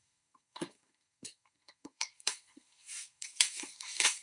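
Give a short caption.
Foil wrappers of Intrigue basketball card packs crinkling and tearing as packs are handled and opened, with cards shuffled in the hand. Irregular crackling in clusters, with a few sharper snaps.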